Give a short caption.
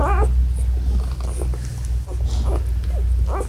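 Newborn puppies whimpering and squeaking in a string of short, wavering high cries, over a low rumble of phone handling noise.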